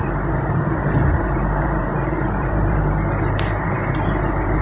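An insect trilling steadily at a high, even pitch over a low, even background hiss, with a few faint clicks.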